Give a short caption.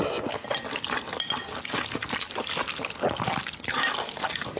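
Close-miked eating of wide flat noodles: wet chewing and mouth clicks throughout.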